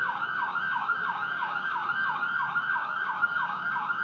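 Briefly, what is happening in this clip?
Ambulance siren sounding a rapid yelp.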